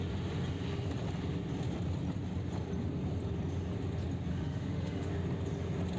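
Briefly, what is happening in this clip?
Steady road rumble inside a moving car's cabin, from the engine and tyres.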